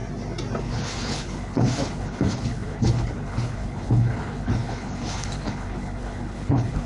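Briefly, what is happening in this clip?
Heavy denim fabric being handled on a wooden table: a brief rustle as it is turned over and laid flat.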